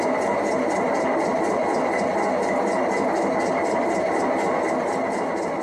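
Homemade electric stone flour mill (chakki) running, its motor turning the millstone through a long V-belt: a steady mechanical whir with a light regular ticking, about two or three a second. The sound fades near the end.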